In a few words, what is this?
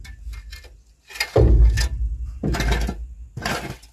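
impacts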